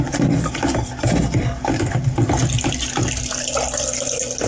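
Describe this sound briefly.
Kitchen work sounds: repeated small knocks and clinks of dishes and a plastic jug lid being handled and dried, with water running from a tap at times and a steady low hum underneath.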